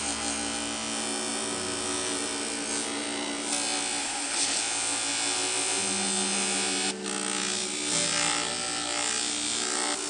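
Bench buffing motor running steadily with a rough nonwoven abrasive cleaning wheel, an aluminium Suzuki RM250 rear brake pedal pressed against it to blend out scrapes and gouges. It gives a constant motor hum under a hissing scrub of abrasive on metal, with a brief drop about six and a half seconds in.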